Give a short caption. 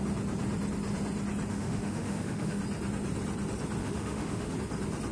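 New Holland grain combine harvester running steadily while its header cuts alfalfa: loud engine and machinery noise with a constant low drone, with no change in pace or pitch.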